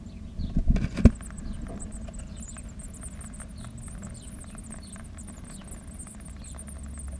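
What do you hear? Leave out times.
Blue tit nestlings giving thin, high begging peeps in a wooden nest box.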